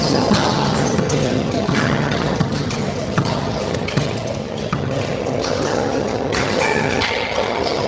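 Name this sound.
gym chatter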